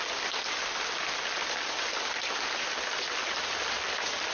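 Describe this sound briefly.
Shower running.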